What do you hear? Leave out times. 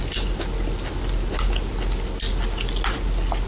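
Close-up eating of cooked lobster: scattered small clicks and cracks as shell and meat are picked at by hand, with chewing, over a steady low hum.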